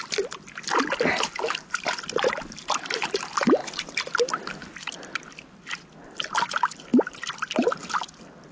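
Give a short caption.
Small waves lapping and gurgling among shoreline boulders in shallow lake water.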